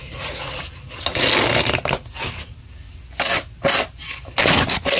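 Hairbrush bristles swept close to the microphone: a longer scratchy brushing swish, then several short quick strokes.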